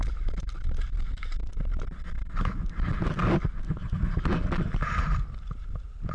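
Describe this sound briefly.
Heavy wind buffeting and handling rumble on a head-mounted action camera as the wearer moves, with scraping and rustling as branches and brush brush past, and a run of knocks and clatter from movement and gear.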